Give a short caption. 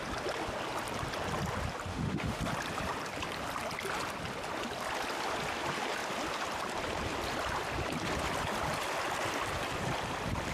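Choppy lake water splashing and lapping against a rocky shore in a strong wind, with gusts buffeting the microphone several times.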